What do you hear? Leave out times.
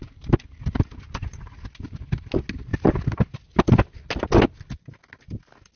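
Irregular clicks and knocks of plastic housing parts and hand tools on a wooden workbench as an electric-car battery contactor block is taken apart.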